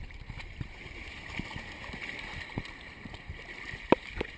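Shallow sea water sloshing and splashing as a dog and a child wade through the surf, with a sharp knock about four seconds in.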